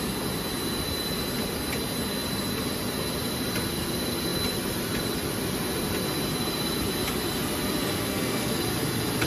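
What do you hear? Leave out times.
PE pipe extrusion line running, a steady mechanical drone and hiss from its motors and pumps with a faint high whine.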